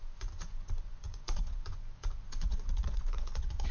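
Typing on a computer keyboard: a quick, irregular run of about sixteen key clicks.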